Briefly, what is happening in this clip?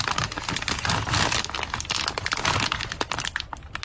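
Clear plastic bag full of Lego bricks crinkling and rustling as fingers pinch and pull at it to get it open, with a fast run of small crackles and clicks.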